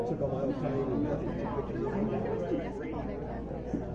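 Overlapping chatter of many people talking at once in a large room, with no single voice standing out.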